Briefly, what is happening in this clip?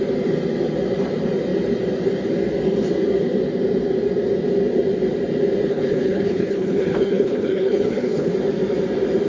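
Gas forge running, its burner flame making a steady, unbroken rushing noise.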